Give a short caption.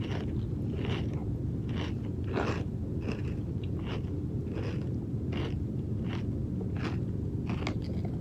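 Close-up chewing of crunchy cinnamon square cereal (Cinnamon Toasters) in milk.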